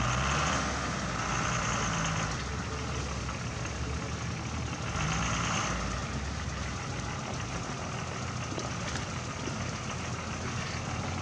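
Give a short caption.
Nissan Patrol K160's SD33 turbo-diesel straight-six pulling at low revs while crawling over loose rock, with the revs rising in several short surges.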